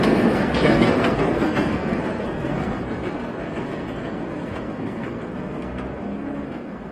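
R46 subway train leaving along an elevated line, its wheels clacking sharply at first, then the rumble fading steadily as it draws away.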